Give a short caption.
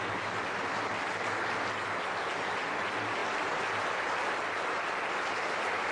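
Audience applauding: a long, steady round of clapping welcoming a speaker to the stage.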